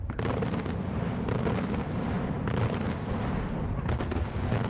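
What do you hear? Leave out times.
Daytime aerial fireworks shells bursting overhead in a dense, continuous barrage, the bangs following one another too fast to count.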